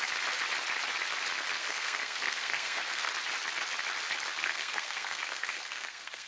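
A large crowd applauding, the applause dying away over the last couple of seconds.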